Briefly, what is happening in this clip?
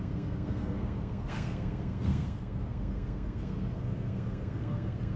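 Steady low diesel hum of an intercity train standing at the platform, its engine running at idle.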